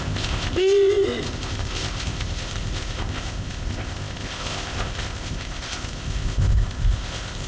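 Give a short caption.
Heavy rain pouring down in a steady hiss, with low rumbles coming and going underneath.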